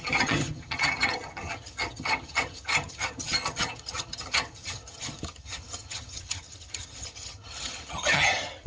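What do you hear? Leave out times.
Clinks, knocks and scraping of a wrench and threaded steel pipe fittings as they are turned and tightened.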